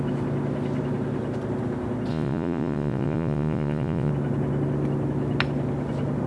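A steady, low engine drone made of several held tones that never changes in pitch or level, with one sharp click near the end.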